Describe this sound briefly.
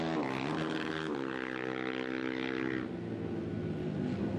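Sport motorcycle engines revving hard on a race circuit, their pitch rising and falling through gear changes as bikes pass.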